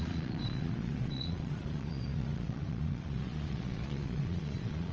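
A steady, loud low rumble of a bus engine and many motorcycle engines moving off together in traffic. A few brief high-pitched peeps come in the first half.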